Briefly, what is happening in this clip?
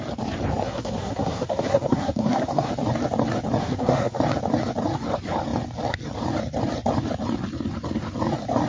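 Thick date-palm jaggery being stirred fast with a bamboo stick in a terracotta bowl: a continuous, rapid churning of the sticky syrup against the clay.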